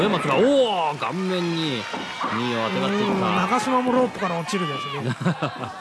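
Voices talking or calling out almost without pause, fairly high-pitched; no impacts or other sounds stand out.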